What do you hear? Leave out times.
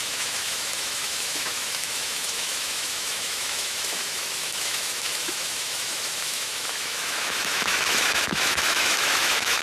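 Rain falling steadily.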